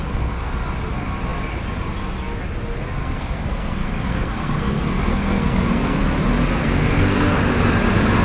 Beitou, Taipei - Forthcoming when it rains
Forthcoming when it rains, Because the people in the park began to leave and escape the rain, Binaural recordings, Sony PCM D50 + Soundman OKM II